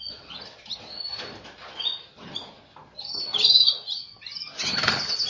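Caged songbirds chirping with short high calls, then a louder burst of wing-flapping in the cage from about four and a half seconds in.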